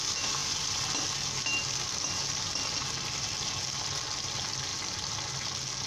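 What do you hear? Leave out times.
Cauliflower florets sizzling steadily as they fry in hot oil in a metal kadhai, with light scrapes and clinks of a steel ladle stirring them against the pan.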